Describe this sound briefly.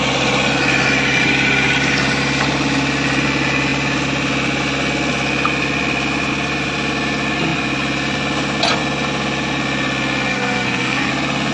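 Mini excavator engine running steadily, with about five sharp short knocks scattered through it.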